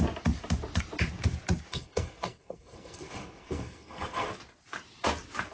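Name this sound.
knocking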